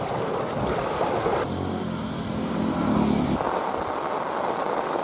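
Steady rushing outdoor noise with abrupt edits. From just under one and a half seconds in until nearly three and a half seconds in, a steady engine hum takes over.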